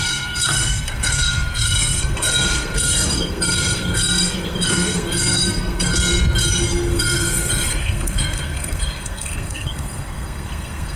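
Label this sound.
crossing bell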